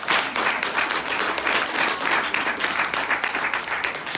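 Audience applauding. The clapping starts right away and thins out near the end.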